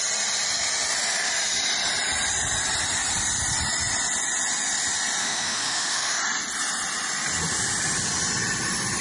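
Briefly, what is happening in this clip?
CNC plasma cutter's torch cutting metal plate.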